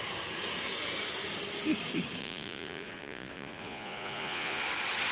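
O-scale model trains rolling on three-rail track, a steady rumbling hiss mixed with exhibition-hall background noise, growing louder in the second half as the cars run close by. Two brief pitched chirps sound about one and a half seconds in.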